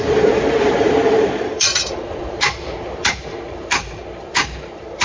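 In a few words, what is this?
hammer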